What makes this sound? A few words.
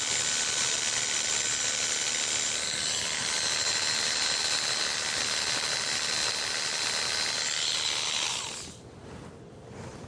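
hair clippers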